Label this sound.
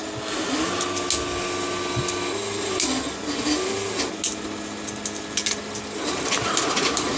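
bolts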